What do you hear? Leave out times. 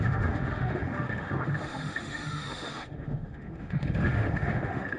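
Scuba diver breathing through a regulator underwater: a hissing inhale through the demand valve.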